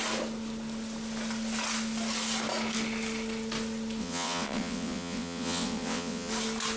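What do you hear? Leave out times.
Mixed waste knocking and clinking in a compactor hopper, bottles and cans rattling against each other and the metal walls.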